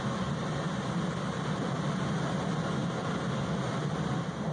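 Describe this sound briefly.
New MBTA Red Line 1900-series subway car running between stations, heard from inside the car: a steady rumble of wheels on the rails and the running car.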